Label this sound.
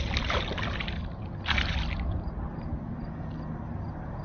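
water splash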